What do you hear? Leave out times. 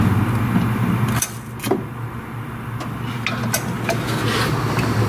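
Several sharp metallic clicks as the throttle linkage of a Holley four-barrel carburetor is worked by hand, over a low steady hum.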